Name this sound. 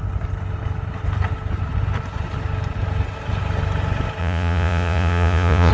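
tractor engine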